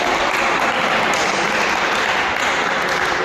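Scattered hand claps and slaps, many short sharp claps at irregular intervals, in an indoor sports hall.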